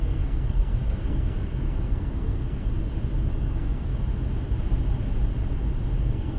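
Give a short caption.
A car driving, heard from inside the cabin: a steady low rumble of tyres and engine.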